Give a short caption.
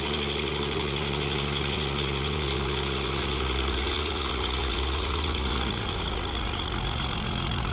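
Fendt Favorit 824 tractor's six-cylinder diesel engine running at a steady speed.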